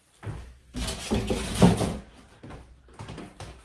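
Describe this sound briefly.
Foam packing end caps being pulled off a computer tower and pushed into a cardboard box.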